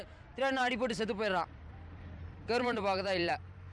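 A man speaking in two short phrases, with a steady low hum underneath that carries on through the pauses.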